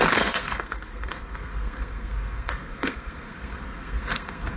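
Plastic snack bag of rice crackers crinkling as it is handled. A burst of rustling comes in the first half second, then a few scattered crackles.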